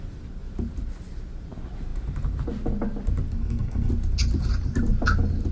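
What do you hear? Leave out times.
Small handling noises around a meeting table: paper rustling with light irregular clicks and taps.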